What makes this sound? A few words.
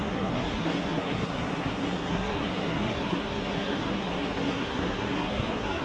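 whitewater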